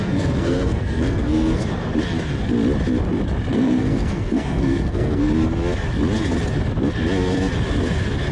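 Husqvarna TE300 two-stroke dirt bike engine running under constant throttle changes. Its revs keep rising and falling every second or so.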